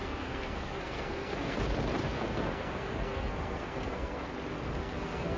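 Steady rain with a rumble of thunder that swells about one and a half seconds in and fades over the next second or so.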